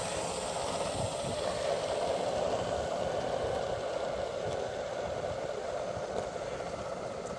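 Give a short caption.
Radio-controlled 6x6 truck with a snowblower attachment running as it clears snow: a steady mechanical hum and whir over an even hiss.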